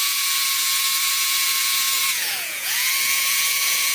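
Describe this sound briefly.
Corded power tool spinning a steel wire brush at high speed against a rusted iron railing to strip rust: a steady high whine with a scraping hiss.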